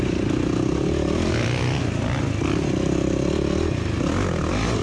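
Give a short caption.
Competition vehicle's engine running hard, its pitch repeatedly rising and falling as it revs and eases off.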